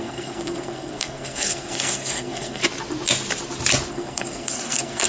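Trading cards being handled: card stock sliding against card stock and being laid down on a playmat, a string of short sharp snaps and rustles, the loudest two about three and four seconds in.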